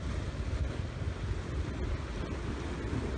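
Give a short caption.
Wind blowing across the microphone over a steady wash of river water.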